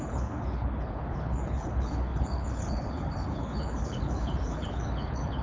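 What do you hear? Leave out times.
Small birds chirping and singing in quick, repeated short notes over a steady low rumble and hiss of outdoor background noise.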